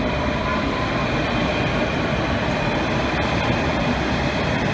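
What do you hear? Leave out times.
London Underground S-stock train running along a platform: a steady rumble of wheels on rail with faint wheel squeal.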